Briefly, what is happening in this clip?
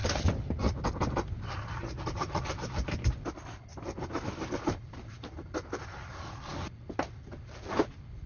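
Scissors cutting through grained vinyl upholstery material, two layers laid face to face, with an uneven scraping crunch of the blades and the vinyl dragging on the table.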